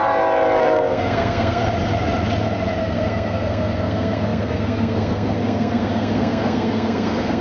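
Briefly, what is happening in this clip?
BNSF intermodal freight train passing.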